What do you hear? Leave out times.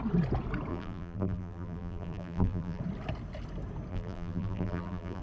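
Kayak being paddled: the paddle blades dip and splash in the water at an uneven pace, with occasional sharp knocks.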